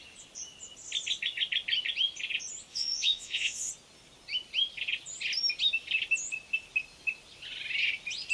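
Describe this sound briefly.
Birds chirping and singing: quick runs of sharp chirps and trills, with gaps between phrases.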